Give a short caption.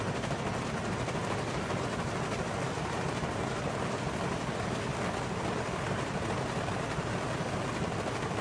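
Vibrator and stacker of a corrugated-box die-cutting line running: a loud, steady, rapid clatter as the vibrating rollers shake die-cut waste off the cardboard sheets and the sheets are conveyed to the stack.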